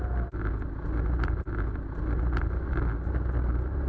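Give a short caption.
Side-by-side UTV engine running at trail speed under a heavy low rumble, its note rising and falling with the throttle over rough dirt trail.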